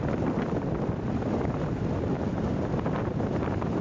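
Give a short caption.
Wind buffeting the microphone through an open window of a moving car, a steady rushing noise mixed with the car's road noise.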